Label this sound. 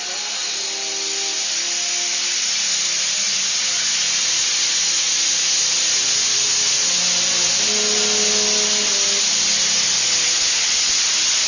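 steam locomotive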